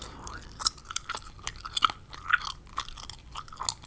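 Gum being chewed close to a microphone: quiet, irregular mouth clicks.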